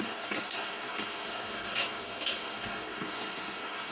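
A handful of small, sharp, irregular clicks and taps from hands working a small grease gun and the plastic parts of an RC crawler axle, over a faint steady hum.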